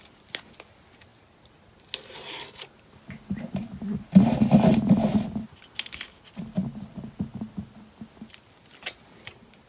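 Craft-table handling noise: hands, a steel ruler and a card rubbing and sliding on a cutting mat, with a few light clicks. The loudest scrape comes about four to five seconds in.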